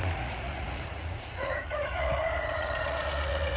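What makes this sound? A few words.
rooster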